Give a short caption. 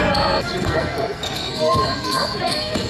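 Gym basketball game sounds: a basketball bouncing on the court and sneakers squeaking, with players' voices calling out, all echoing in a large gym.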